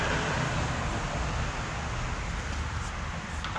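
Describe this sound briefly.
Steady background rumble and hiss, with a few faint clicks as the plastic crossbar dent puller is handled and lifted off the car's roof panel.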